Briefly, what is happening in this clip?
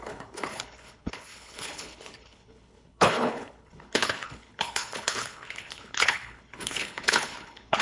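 A box of motorcycle fork sliders being opened by hand: packaging crinkling, tearing and crumpling in irregular bursts.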